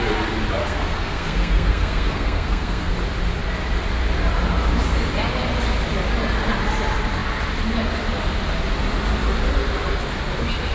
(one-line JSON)
{"title": "Sec., Dunhua S. Rd., Da’an Dist., Taipei City - Walking in the underpass", "date": "2015-07-28 17:18:00", "description": "Walking in the underpass", "latitude": "25.02", "longitude": "121.55", "altitude": "14", "timezone": "Asia/Taipei"}